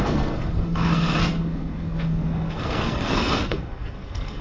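Wind buffeting the microphone and water rushing along the hull of a sailboat under way, with two surges of splashing about a second in and again after three seconds. A low steady hum sounds from about half a second in for roughly two seconds.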